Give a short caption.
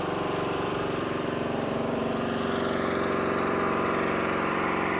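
Small portable generator engine running steadily at a constant speed.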